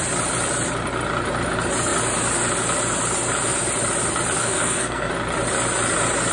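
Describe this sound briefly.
Airbrush spraying light-blocking paint in about five hissing bursts.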